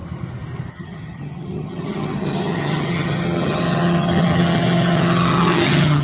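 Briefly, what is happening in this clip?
Yamaha Sniper 150 underbone motorcycle's single-cylinder four-stroke engine approaching at steady throttle, growing louder.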